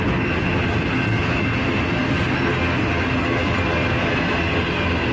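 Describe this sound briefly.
Double-stack container well cars of a freight train rolling past: a steady rumble of steel wheels on the rails, with a thin high ring held over it.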